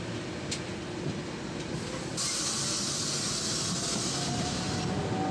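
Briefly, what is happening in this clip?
Inside a LiAZ 6213.21 articulated diesel bus.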